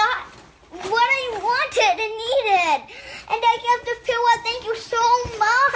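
Speech only: a young boy talking in a high voice in short phrases, the words unclear.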